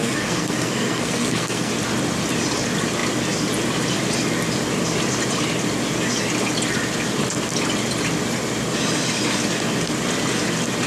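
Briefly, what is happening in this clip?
Reef aquarium water circulating: a steady trickling wash of running water with scattered small drips and a faint low pump hum.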